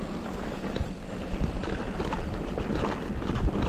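Mountain bike rolling fast down a rough dirt singletrack: tyre noise on the trail with frequent small knocks and rattles from the bike.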